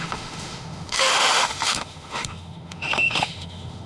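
A battery-powered automatic rebar tying tool firing once: a loud whirr of about half a second as its motor feeds and twists tie wire around crossed rebar, followed by a few sharp clicks. A shorter whirr with a thin whine comes near the end.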